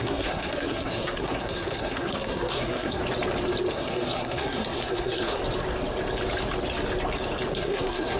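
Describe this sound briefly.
Electrolux Turbo Economia LTD06 top-load washing machine filling its tub with water for the fabric-softener rinse.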